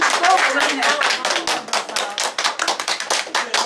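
A small group of people clapping their hands, many quick irregular claps overlapping, with voices mixed in.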